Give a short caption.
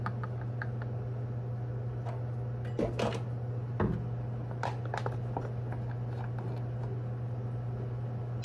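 Kitchen noises: a steady electric hum from a running appliance, with sharp metallic clinks and clatter of utensils and dishes.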